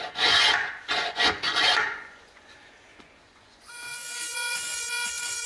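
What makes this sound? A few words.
file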